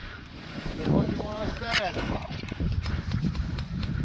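A man's voice calling out briefly about one to two seconds in, over faint rustling and scattered light ticks.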